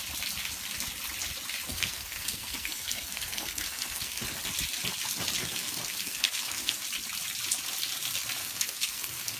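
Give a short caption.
Water from a partly frozen waterfall splashing and dripping steadily through and off its icicles.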